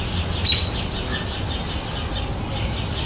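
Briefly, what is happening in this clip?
Soft dough being kneaded by hand in a glass bowl.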